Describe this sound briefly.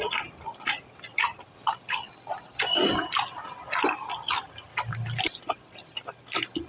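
Eating by hand from steel plates: irregular soft clicks and smacks of chewing and of fingers mixing rice against the metal plates.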